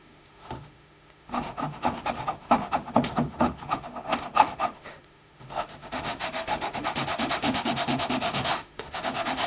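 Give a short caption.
Steel wood chisel paring and scraping rimu on a table leg. It opens near silent.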